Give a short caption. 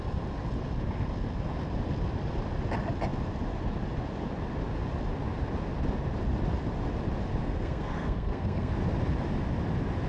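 Wind buffeting the microphone of a camera on a moving bicycle: a steady rumbling roar.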